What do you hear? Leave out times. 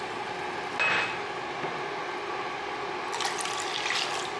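A pot of water boiling steadily around matcha noodles, with a bubbling hiss throughout.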